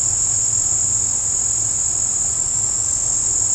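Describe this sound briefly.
A steady, high-pitched insect chorus trilling without a break.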